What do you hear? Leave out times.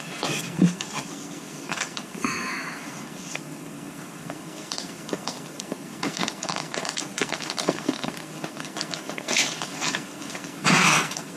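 Hand-handling noise of EPP foam model-aircraft parts and plastic packaging: scattered scrapes, taps and crinkles as the foam fuselage and wing are turned and fitted together.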